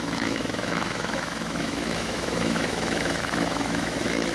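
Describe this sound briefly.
Military turbine helicopter landing and sitting on its skids with rotors still turning at speed: steady rapid rotor chop under the engine's even whine.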